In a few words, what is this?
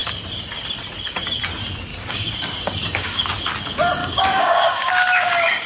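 rooster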